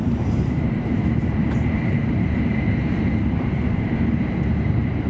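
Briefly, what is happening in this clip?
Steady rumble and rush of an E7 series Shinkansen heard inside the passenger cabin as it runs at speed, with a faint high whine held over it.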